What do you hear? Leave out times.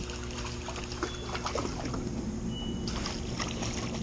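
Light water splashing and trickling beside a small boat, with scattered small clicks, over a steady low hum.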